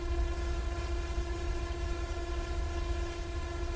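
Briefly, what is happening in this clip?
Steady electrical hum: a low buzz with a set of faint, unchanging higher tones above it, holding at the same level throughout with no other sound.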